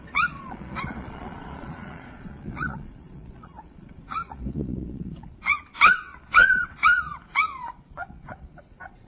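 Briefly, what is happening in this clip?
Labrador puppy whimpering and yipping in short, high cries that fall in pitch, in three runs of several cries each.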